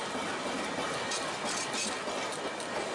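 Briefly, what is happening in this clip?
Manx Electric Railway electric tram running along the track, heard from on board an open-sided car: a steady rumble and rattle of wheels on rails, with irregular sharp clicks.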